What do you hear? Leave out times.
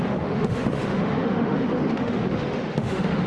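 Aerial fireworks display.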